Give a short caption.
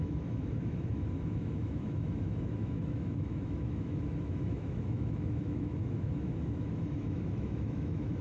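Steady cabin noise of a jet airliner climbing after take-off: jet engine and rushing airflow heard through the fuselage, deep and even, with a faint steady whine.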